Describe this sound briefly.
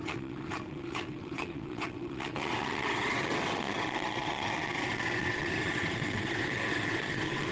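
Pressure washer running steadily with a constant hum, its jet spraying hard onto a forklift's metal body and the gravel beneath.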